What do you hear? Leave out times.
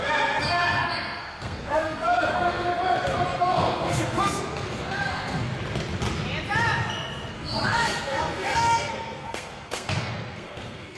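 Basketball game in a large gym: a ball bouncing on the hardwood court, with players' and spectators' voices shouting over the play, all echoing in the hall.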